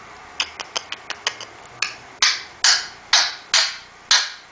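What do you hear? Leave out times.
African grey parrot making clicking sounds: a quick run of about seven small clicks.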